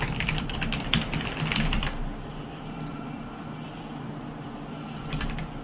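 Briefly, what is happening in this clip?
Typing on a computer keyboard.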